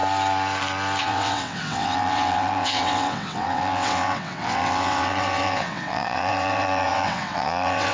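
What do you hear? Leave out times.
Backpack brush cutter engine running at high revs with its metal blade cutting thin grass and brush.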